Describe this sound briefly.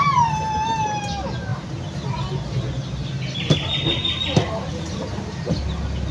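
A rooster crowing.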